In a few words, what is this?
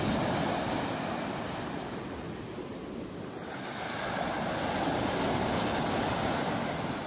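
sea waves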